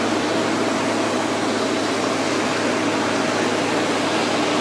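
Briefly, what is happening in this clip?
Multi-axle heavy-haul transporter's engine running steadily as it creeps along the road: a constant drone with a low hum and a fainter higher tone.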